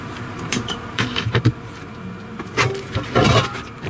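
Handling clatter from an opened welding inverter's plastic housing and circuit board as it is picked up and turned over on the bench: scattered light clicks and knocks, then a louder rattling scrape about three seconds in.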